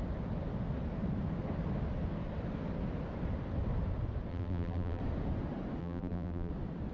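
Ocean surf washing steadily, with wind noise on the microphone.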